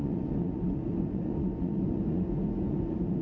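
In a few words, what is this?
jet engine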